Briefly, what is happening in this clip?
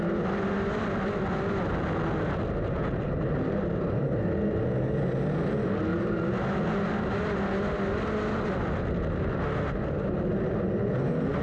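Onboard sound of a SpeedSTR dirt-track sprint car's engine at racing speed.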